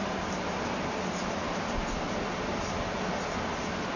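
Dry-erase marker writing on a whiteboard: faint, short strokes, several a second, as words are written out.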